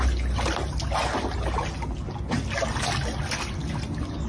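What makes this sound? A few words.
water splashing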